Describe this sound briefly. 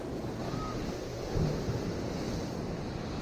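Ocean surf breaking and washing over shoreline rocks, with wind buffeting the microphone.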